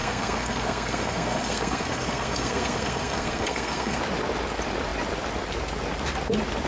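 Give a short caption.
Steady rain falling.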